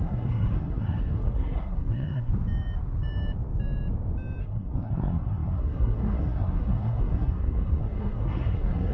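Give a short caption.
Wind rushing over the microphone in flight.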